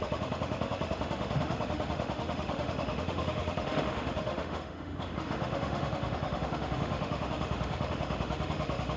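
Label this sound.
hydraulic breaker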